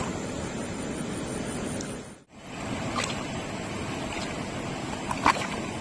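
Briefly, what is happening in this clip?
Steady rush of a fast-flowing river, with scattered sharp clicks and knocks of a knife blade chopping and splitting a fresh bamboo shoot into shreds.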